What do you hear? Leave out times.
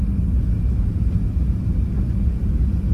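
Airbus A380 jet engines at takeoff power, heard inside the cabin.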